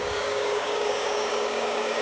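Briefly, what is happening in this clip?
Hair dryer with a diffuser attachment running steadily: an even rush of air with a constant whine from its motor, used to scrunch-dry permed hair.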